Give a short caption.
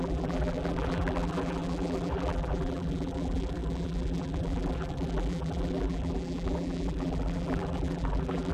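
A motorized bicycle's small engine running steadily at cruising speed, with heavy wind rushing over the microphone.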